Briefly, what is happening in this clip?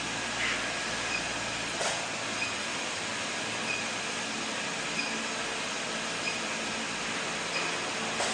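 Induction brazing machine on a diamond saw blade welding rack running.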